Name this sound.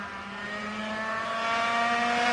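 kart engine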